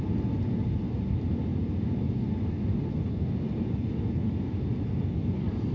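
Airliner cabin noise in flight: a steady low roar of the jet engines and rushing air, heard from inside the cabin.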